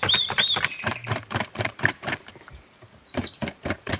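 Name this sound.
knife chopping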